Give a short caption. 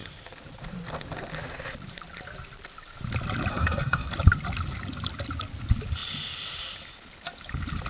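Scuba diver breathing through a regulator underwater.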